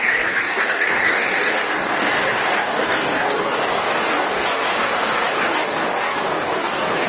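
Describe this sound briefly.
Racing kart engine running hard and heard from on board, its pitch rising and falling again and again as the revs climb on the straights and drop for the corners, over a constant rush of noise.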